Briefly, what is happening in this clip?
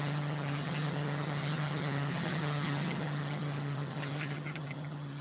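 Jet ski engine running steadily at cruising speed, with the hiss of water spray and wind.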